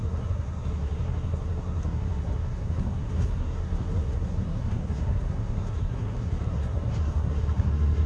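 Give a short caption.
Diesel engine of a Volvo VNX 300 heavy-haul day cab, heard from inside the cab as a steady low drone while the truck drives under a heavy load.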